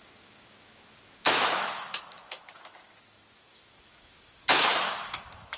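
Vostok Margolin semi-automatic .22 Short target pistol firing two shots a little over three seconds apart. Each crack is followed by a quick run of fainter sharp cracks dying away over about a second.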